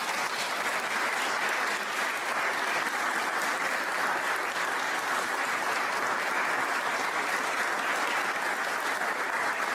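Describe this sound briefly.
Congregation applauding steadily.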